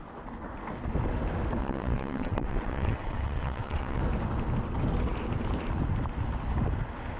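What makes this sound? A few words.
mountain bike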